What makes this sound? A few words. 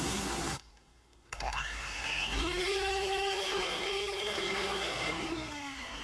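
hand mixer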